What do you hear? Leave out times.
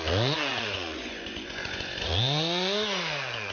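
Chainsaw limbing a felled white pine, revving up for each branch cut and dropping back to idle between cuts.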